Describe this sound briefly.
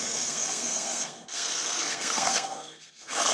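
Electric motor and gear drive of a 1/18-scale Panda Hobby Tetra RC crawler whining as it is driven in bursts on a 3S battery, rising and falling with the throttle, its drift tyres scrubbing on a concrete floor.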